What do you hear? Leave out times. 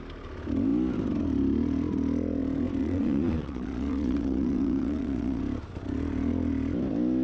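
Dirt bike engine under hard riding.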